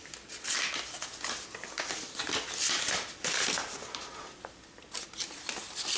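Hands handling small objects off to the side: an irregular run of short rustles and scrapes while a hair sample is being fetched.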